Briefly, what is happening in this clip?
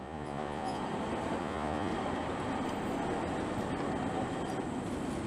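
A low-floor articulated tram passing close by, with the steady noise of its wheels running along the rails.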